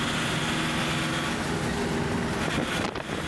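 Engine and road noise of a moving road vehicle heard from inside the cabin, a steady drone with a low hum, with a couple of sharp knocks about two and a half seconds in.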